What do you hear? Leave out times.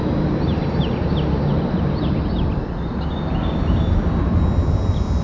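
Steady low rumble of wind buffeting the microphone, with faint short high chirps of birds scattered through it.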